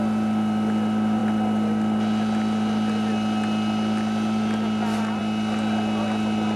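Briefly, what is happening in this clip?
Portable fire-pump engine idling steadily at a constant, unchanging pitch.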